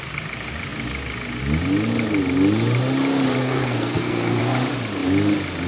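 Suzuki Jimny 4x4's engine revving under load as it pulls through mud; the revs climb about one and a half seconds in, then rise and fall.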